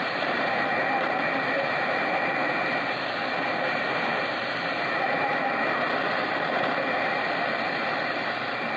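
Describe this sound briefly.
Shortwave receiver hiss and static from a weak, noisy signal, with a steady high whistle running through it and a few brief crackles.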